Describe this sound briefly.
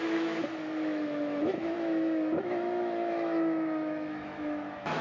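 Loud Porsche 997 GT3 Cup race cars' 3.6-litre flat-six engines at full throttle on track, pitch climbing as they pull through the gears and dropping at shifts and under braking. Several separate passes, with abrupt changes where one pass gives way to the next.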